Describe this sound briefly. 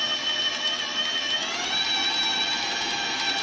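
KitchenAid stand mixer's motor whining as its paddle beats flour into peanut butter cookie dough.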